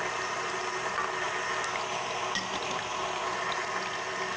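Electric stand mixer running at medium-high, its whisk beating eggs and milk into a thin batter with a steady whir. Two short knocks, about a second in and about halfway through.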